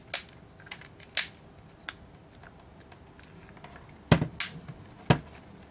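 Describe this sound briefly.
Plastic back cover of a Samsung GT-P5200 (Galaxy Tab 3 10.1) tablet being pressed shut, its clips snapping into place as a string of sharp clicks.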